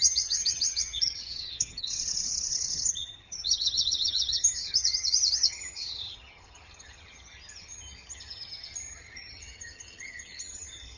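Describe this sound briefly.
Recorded bird chorus.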